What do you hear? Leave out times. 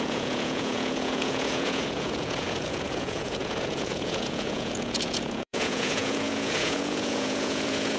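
Off-road motorcycle engine revving up and down as it is ridden over the course.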